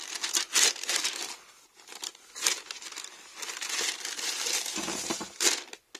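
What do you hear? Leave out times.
Cardboard shoebox being handled and opened with a few light knocks.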